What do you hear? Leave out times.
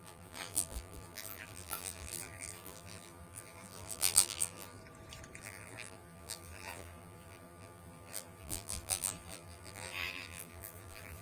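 A mame shiba puppy crunching dry kibble and nosing the pellets around a plastic slow-feeder bowl, with scattered clicks of kibble and snout against the plastic; a couple of sharper clicks stand out.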